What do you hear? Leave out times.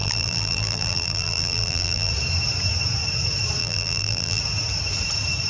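Steady high-pitched insect drone in two unbroken tones, over a low background rumble.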